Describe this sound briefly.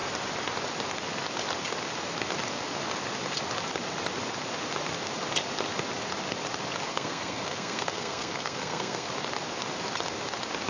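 Steady rain falling, an even hiss with a few short, sharp clicks scattered through it.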